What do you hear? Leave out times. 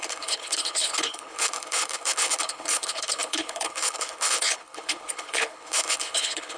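Kitchen knife knocking and scraping on a wooden cutting board and a frying pan as tomatoes are cut and pushed into the pan, in short irregular knocks over a faint steady hum.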